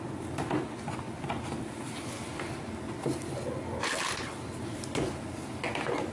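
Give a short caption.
Plastic pry tool working along the seam of an Asus GL502VT laptop's plastic case: irregular sharp clicks and snaps with a few short scrapes as the case is pried open.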